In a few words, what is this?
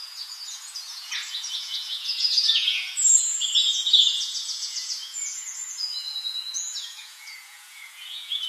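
bird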